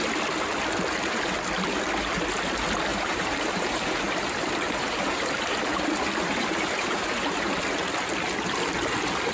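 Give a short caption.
Shallow creek water rushing and rippling steadily over a rocky riffle.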